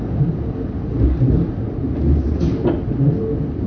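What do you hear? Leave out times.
Steady low rumble of a Siemens Nexas electric train running along the track, heard from inside the carriage.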